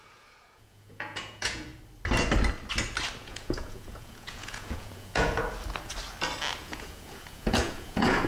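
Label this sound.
wood panel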